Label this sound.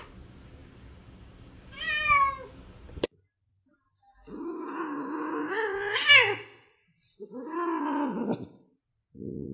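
cat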